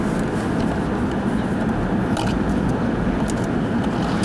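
Light clicks from a plastic zip tie being worked around a wiring harness and controller module, with one sharper click about halfway through, over steady faint room hiss.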